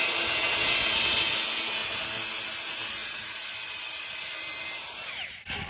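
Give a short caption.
Angle grinder with a cutting disc running steadily as it cuts through a plastic-coated steel brake pipe.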